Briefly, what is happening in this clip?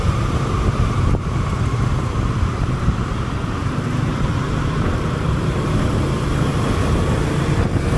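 Motorcycle engine running steadily while riding through city traffic, with a low road-and-traffic noise.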